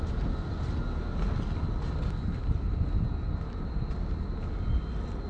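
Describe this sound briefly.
Outdoor background noise.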